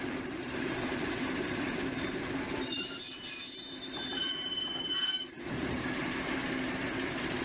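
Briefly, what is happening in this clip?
Diesel shunting locomotive's engine running steadily at idle.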